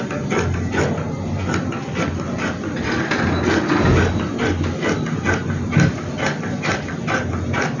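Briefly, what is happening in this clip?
Tailor's shears cutting through fabric.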